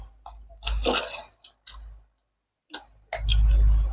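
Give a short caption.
Mealtime handling sounds: short clinks and clicks of stainless steel plates and bowls on a concrete floor, with two longer rustling noises.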